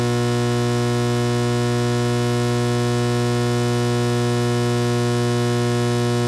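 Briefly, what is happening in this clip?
Steady electrical mains hum, a low buzz with many overtones, unchanging in pitch and level.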